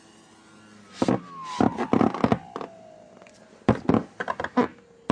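RC seaplane's motor whining, its pitch falling steadily as the throttle comes back, then holding at a lower steady whine near the end. Loud, irregular thumps come in two clusters over it, the loudest sounds present.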